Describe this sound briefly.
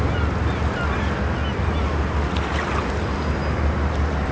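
Outdoor waterside background: a steady low hum under a noisy wash, with many faint short bird chirps.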